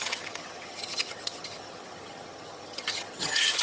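Small clear plastic bag crinkling as fingers work at its stuck-together seal. The crinkling comes in two spells, near the start and again near the end, with a quieter stretch between.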